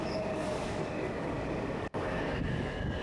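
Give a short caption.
Washington Metro (WMATA) train running in along the station platform: a steady rolling rumble with thin, high wheel-squeal tones, and a whine that slides in pitch as it slows.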